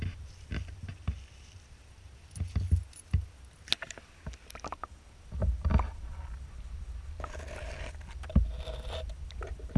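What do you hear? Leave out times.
Sound picked up by a GoPro Hero 3+ inside its sealed waterproof housing: scattered knocks and scrapes on the housing.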